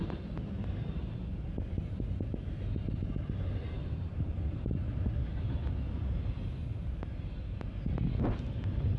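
Double-stack container cars of a Norfolk Southern intermodal freight train rolling past, a steady low rumble broken by irregular sharp clicks and clanks of wheels on the rails, loudest in a cluster near the end.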